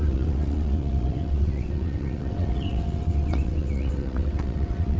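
Outdoor ambience: a few short bird chirps over a low steady rumble, with one brief click about halfway through.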